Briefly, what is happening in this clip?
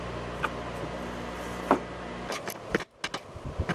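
Plastic belt guard cover on a lawn tractor mower deck being worked loose and lifted off.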